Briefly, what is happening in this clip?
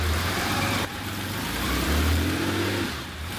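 Porsche 911's air-cooled flat-six started on a cold morning through a freshly welded custom exhaust with RSR headers.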